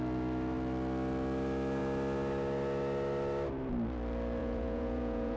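KTM Duke 200's single-cylinder engine through an SC-Project SC1-R exhaust, pulling under load with the revs climbing slowly. About three and a half seconds in it shifts up: the pitch drops sharply, then it carries on pulling at a lower note.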